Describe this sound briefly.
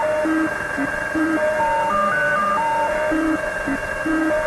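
Shortwave radio receiver tuned near 19.999 MHz, giving static hiss with a steady high whistle and a repeating run of short beeps hopping between several pitches.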